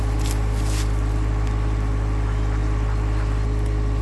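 An engine running steadily with an even, low drone that does not rise or fall, and a couple of faint clicks in the first second.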